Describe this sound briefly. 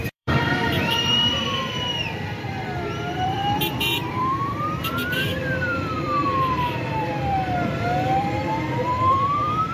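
A vehicle siren wailing.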